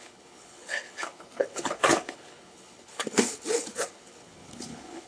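Kitchen utensils and plastic containers being handled on a wooden countertop: a knife set down and lids and jars moved, making a string of clicks, knocks and short scrapes about a half, one and a half and three seconds in.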